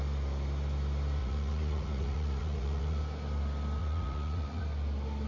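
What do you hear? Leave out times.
Caterpillar 330D2 excavator's diesel engine running steadily under load while it digs and swings.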